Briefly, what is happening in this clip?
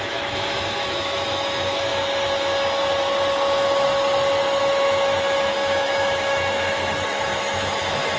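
Router spindle of a small 3040 CNC machine running at speed and cutting circles into a wood board.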